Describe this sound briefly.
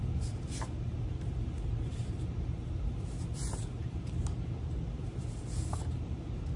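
Steady low background hum.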